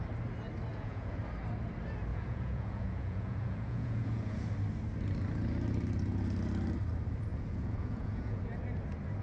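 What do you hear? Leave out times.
Busy city street: a steady rumble of traffic with people chatting nearby.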